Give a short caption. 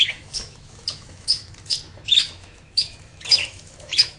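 Budgerigars chirping.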